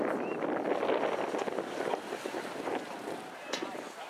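Outdoor wind buffeting the camera microphone in a steady rush that eases off toward the end, with faint voices under it.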